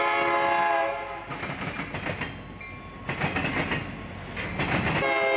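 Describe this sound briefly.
BNSF diesel locomotive's air horn sounding a series of blasts as the train approaches.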